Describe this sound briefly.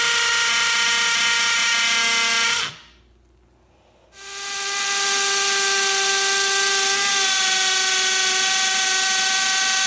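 Cordless drill with a masonry bit boring into a bowling ball: two long runs at a steady high whine.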